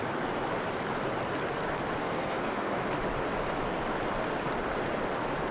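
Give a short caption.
Steady rushing of flowing water, like a stream, with a few faint low knocks.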